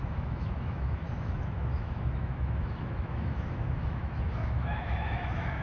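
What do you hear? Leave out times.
A steady low rumble.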